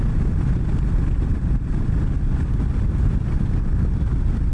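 Wind buffeting the microphone together with the engine and road noise of a Yamaha V-Star 1300 cruising at highway speed: a loud, steady, low rush that flutters rapidly.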